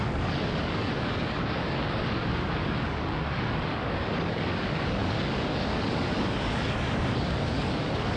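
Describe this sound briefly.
Snowmobile running steadily at trail speed, its engine and track drone buried in a heavy low rumble of wind buffeting the microphone.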